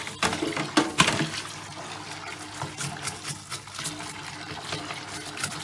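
Tap water running into a sink of soapy water while a toothbrush scrubs a plastic dishwasher filter, with scattered short clicks and scrapes of brush and plastic over the flow.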